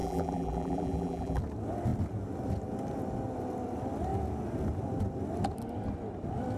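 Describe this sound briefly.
Motorhome engine and road noise heard inside the cab as it drives slowly across a parking lot, the engine pitch wavering up and down.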